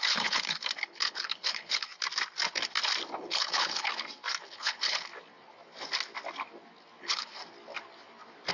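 Rapid clattering and clicking of gear being handled at a boat cooler, busy for about the first five seconds, then sparser, with one sharp knock near the end.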